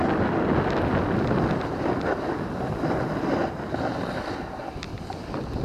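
Wind buffeting the microphone of a camera carried downhill by a moving snowboarder, mixed with the rushing scrape of the board over the snow; it eases a little in the second half.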